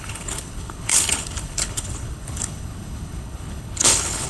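One sharp blow of an axe into wood about a second in, followed near the end by a softer rustling sound that fades over about half a second.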